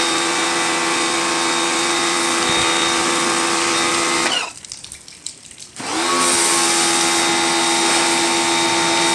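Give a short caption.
Black & Decker PW1470TD electric pressure washer's motor and water pump running with a steady whine and the hiss of the spray.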